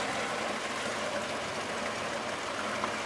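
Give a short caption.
Electric pool pump of a sand filter running steadily on backwash, with water rushing through the filter and out of the waste hose; a steady even whir and rush.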